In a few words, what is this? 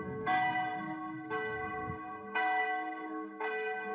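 church bell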